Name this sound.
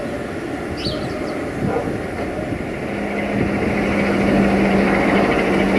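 diesel locomotive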